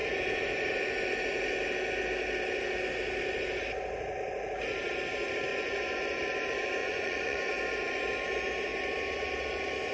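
Radio-controlled M41A3 Walker Bulldog model tank running steadily in place, with a thin high whine as its turret traverses round. The whine and the higher hiss break off for about a second around three and a half seconds in, then carry on.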